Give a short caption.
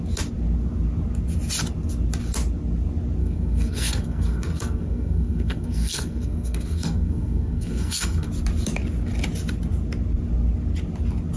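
Weiss Schwarz trading cards flipped through by hand, each card slid from the back of a small stack to the front.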